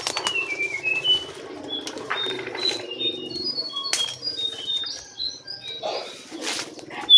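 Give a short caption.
Wild birds chirping in quick, short high notes.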